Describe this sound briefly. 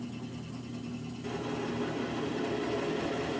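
Drill press running.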